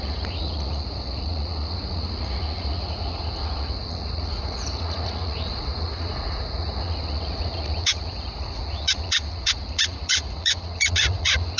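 Insects droning steadily in a high, even band. From about two-thirds of the way in comes a series of about ten sharp clicks, roughly three a second, louder than the drone.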